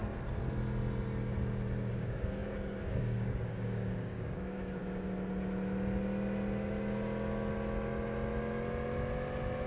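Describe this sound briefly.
Stock Yamaha MT-10's crossplane inline-four engine and exhaust pulling steadily on the move.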